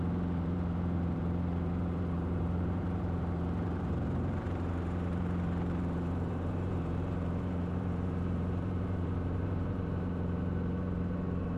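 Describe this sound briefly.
Schweizer 269C-1 helicopter's four-cylinder Lycoming piston engine and rotors running at a steady speed: a loud, constant drone with a strong low hum and no change in pitch.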